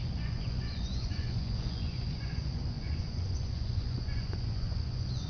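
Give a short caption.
Outdoor insect chorus holding a steady high-pitched drone.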